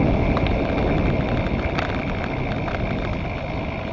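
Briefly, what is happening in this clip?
Wind rushing over the camera microphone together with tyre rumble as a mountain bike coasts fast down a paved road.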